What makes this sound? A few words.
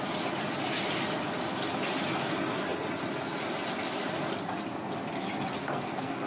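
sink sprayer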